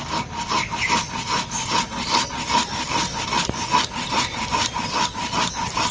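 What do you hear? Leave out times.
Stone roller (nora) rubbed back and forth on a stone grinding slab (shil), crushing dry-roasted carom seeds (ajwain) into coarse powder.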